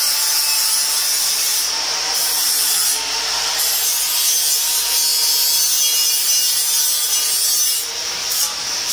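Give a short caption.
Handheld electric angle grinder with a round abrasive disc running against a stainless-steel railing, a steady motor whine under a rubbing hiss that eases off briefly a few times.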